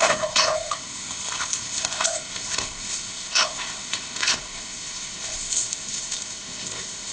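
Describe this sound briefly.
Bread slices sizzling on a hot ridged grill pan, with scattered clicks and knocks as the slices are pressed and turned.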